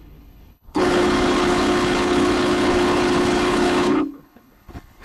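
A vehicle-mounted train horn blasts once for about three seconds, very loud and distorted, sounding a chord of several steady notes that starts and stops abruptly.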